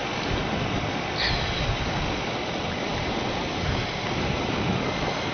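Steady wind rush over the microphone of a motorcycle under way, with road and engine noise blended underneath and no distinct engine note.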